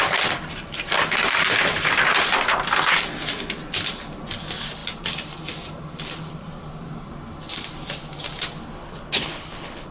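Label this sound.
chalk marking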